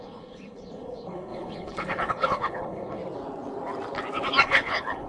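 Goat bleating: two pulsing calls, about one and a half seconds in and again near the end.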